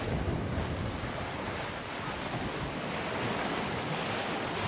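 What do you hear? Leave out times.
Wind buffeting the microphone over the steady rush of open-ocean water around a sailboat under way.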